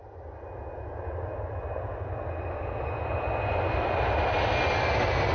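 Airplane engine noise swelling steadily louder: a rushing roar over a low rumble, with a faint high whine on top.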